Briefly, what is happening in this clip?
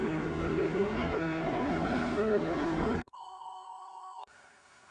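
Outrigger boat's engine running steadily at speed, its drone held at one pitch over wind and rushing water.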